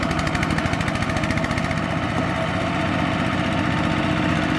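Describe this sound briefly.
Single-cylinder diesel engine of a Kubota RT120 two-wheel walking tractor running hard under load as it hauls a cart of rice sacks, a fast steady chugging throughout.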